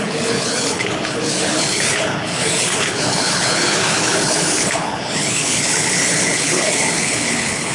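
A small mechanical toy whirring with scattered clicks, its whir dropping out briefly twice.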